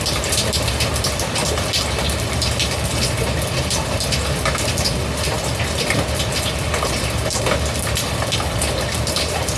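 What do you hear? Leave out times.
Steady rain falling on a paved garden path and leafy plants, with many separate drops tapping sharply through an even wash of rain noise.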